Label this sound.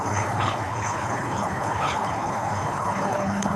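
duck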